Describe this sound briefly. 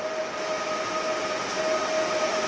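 Pesa Elf EN76 electric multiple unit rolling past along the platform as it departs.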